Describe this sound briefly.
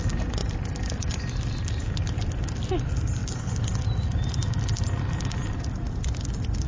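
Wood fire in an outdoor fire pit crackling, with irregular snaps and pops throughout, over a steady low rumble.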